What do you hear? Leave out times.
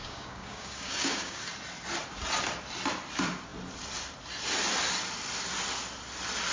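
A plastic mesh basket holding potatoes, scraped across a tiled floor in short pushes.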